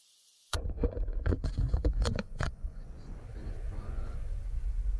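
Handling noise on a handheld action camera: the low rumble of wind or handling on the microphone starts suddenly about a second in, with several sharp knocks and clunks over the next two seconds, then settles into a steadier rumble.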